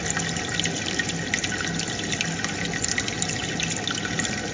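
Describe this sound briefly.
Aquarium filter pump and air bubbles running steadily: water bubbling and trickling with many small pops, over a faint steady hum.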